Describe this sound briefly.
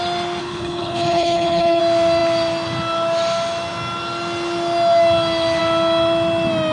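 Electric RC plane in flight: the Grayson Super Megajet v2 brushless motor on 3S and its 6x4 prop give a steady high whine.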